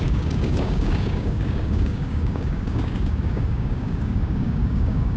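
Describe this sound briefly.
Low, uneven rumble of wind buffeting the microphone, with a few light clicks and rattles scattered through it.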